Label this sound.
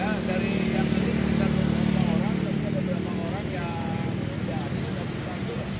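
conversation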